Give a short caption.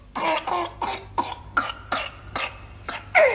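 A child's whooping-cough fit.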